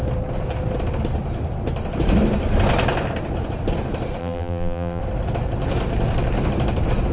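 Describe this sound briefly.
Steady low engine and road rumble heard from inside a moving city bus.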